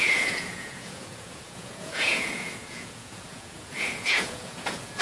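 A person blowing out breath in about four short, hissing puffs a second or two apart; the last, near the end, is the loudest and sharpest.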